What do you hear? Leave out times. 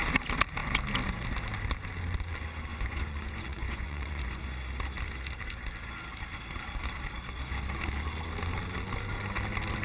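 Carcross buggy's motorcycle-derived engine heard onboard, revving up as it pulls away.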